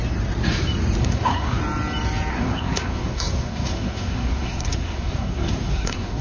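Scattered dry crackles and clicks of whole dried red chillies being broken and torn apart by hand, the sharpest click about three seconds in, over a steady low rumble.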